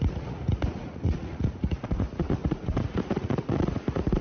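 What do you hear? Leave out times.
Fireworks display.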